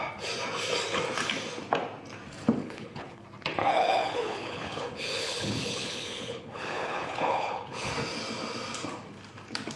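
Wet squelching and tearing of a sauce-soaked spiced sheep's head being pulled apart by hand, meat and gristle separating from the bone, with a few short clicks.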